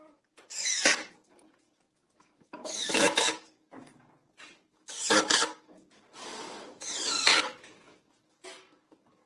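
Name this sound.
cordless drill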